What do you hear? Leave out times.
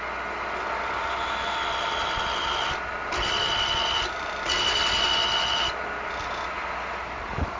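Milling machine spindle turning a twist drill as it cuts into a stainless steel hammer head, drilling the hole for a 1/2-20 NF thread.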